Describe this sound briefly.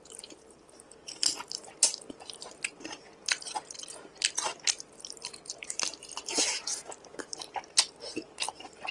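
Close-miked chewing and lip smacking of a person eating chicken leg curry and khichuri by hand, with many short wet mouth clicks throughout.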